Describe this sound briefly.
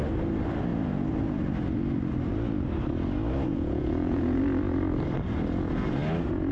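Husqvarna FC350's single-cylinder four-stroke motocross engine at race throttle, its pitch rising and falling again and again as the throttle opens and closes.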